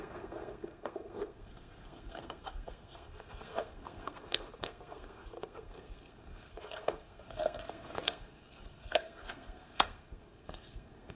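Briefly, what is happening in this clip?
A screwdriver working the screws of a Gotway Mten3 electric unicycle's plastic shell, and the shell panels being handled: irregular small clicks, ticks and scrapes, coming in a few busier clusters.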